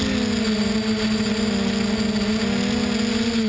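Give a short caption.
XK350 quadcopter's motors and propellers humming steadily, heard from the camera on the drone, with wind rumbling on the microphone.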